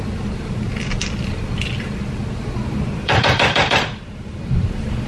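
A plastic spoon rapped quickly against the rim of a bowl, about six sharp taps in under a second, knocking scooped avocado off into the bowl. A couple of faint spoon scrapes come before it.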